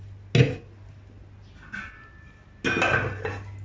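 Kitchenware being handled on a counter as a measuring jug of brine is set down by a glass pickling jar: one sharp knock about half a second in, a light tap near the middle, and a longer ringing clink near the end, over a steady low hum.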